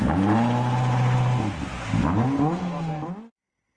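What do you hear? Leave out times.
Rally car engine revving hard.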